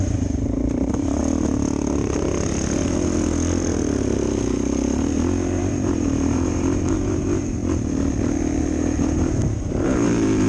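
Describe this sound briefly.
Suzuki DR 400 dual-sport motorcycle's single-cylinder four-stroke engine running under way, its pitch rising and falling with the throttle and gear changes.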